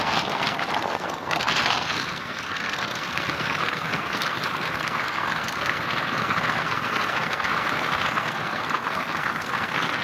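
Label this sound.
boat water noise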